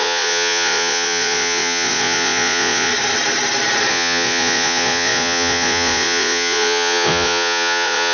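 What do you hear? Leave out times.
Electric drill spinning a Bosch circular saw blade in a homemade table saw, running loud with a steady whine as the blade cuts a laminated chipboard board.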